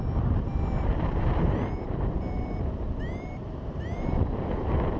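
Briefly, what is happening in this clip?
Paragliding variometer beeping.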